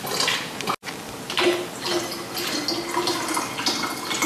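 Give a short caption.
Water poured from a glass measuring jug into an empty plastic bottle, splashing and gurgling as the bottle fills.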